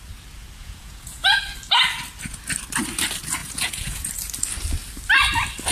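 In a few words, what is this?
dog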